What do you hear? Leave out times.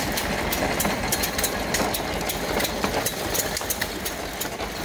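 Antique hit-and-miss gas engine running with a quick, steady mechanical beat.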